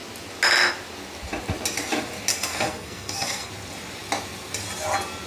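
Metal spatula stirring and scraping soaked chana dal, tomato and spice paste around a metal kadai while the mixture sizzles in the oil. A loud scrape about half a second in, then repeated scraping strokes over a steady frying hiss.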